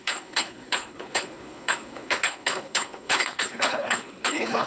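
Air hockey puck and mallets clacking in a fast rally, with many sharp hits in quick, uneven succession.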